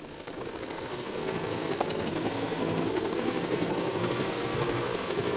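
Medical helicopter running close by: a steady, rapid rotor chop over a constant engine hum.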